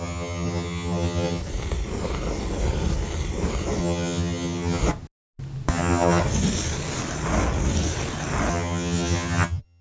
Sound effects > Objects / House appliances
Pencil scribble slow long
Pencil scribbles/draws/writes/strokes slowly for a long amount of time.
pencil, draw